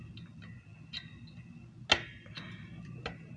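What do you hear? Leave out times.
Sharp, irregular metal clicks: three louder ones and several fainter ticks as a small metal tool and the legs of 2SA1943 power transistors knock against the circuit board while the legs are worked into its holes.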